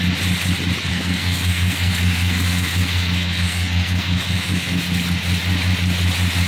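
Motorboat engine running steadily at towing speed, a low drone under the steady rush of the churning wake.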